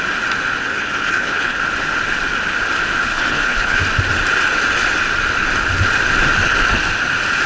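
Whitewater rapids rushing steadily around a kayak being paddled downriver, with a few short low thumps from about three and a half seconds in.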